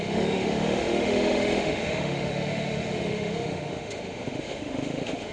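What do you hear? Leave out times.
Rally motorcycle engine under way on gravel single track, revving up and easing off with the throttle, heard from on the bike.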